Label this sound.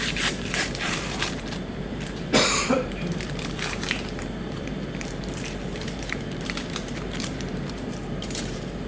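pack wrapper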